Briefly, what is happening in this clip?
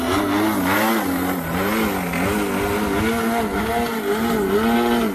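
Radio-controlled Extra 330 model plane's OS GT33 single-cylinder two-stroke petrol engine in aerobatic flight, its pitch rising and falling with the throttle.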